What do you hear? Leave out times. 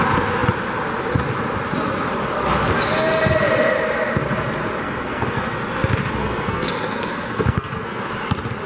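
Basketball game in play in a large gym: the ball bouncing on the court in scattered knocks, with brief high sneaker squeaks from players moving.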